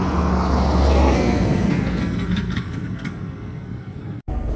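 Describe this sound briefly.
JCB Fastrac tractor's diesel engine running in three clips, each cut off suddenly. First it runs steadily close by, with a few sharp knocks.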